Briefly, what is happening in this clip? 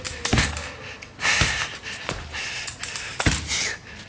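A man breathing hard in gasps as he walks on forearm crutches, effort of a patient re-learning to walk.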